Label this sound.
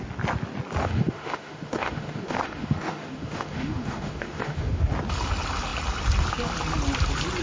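stream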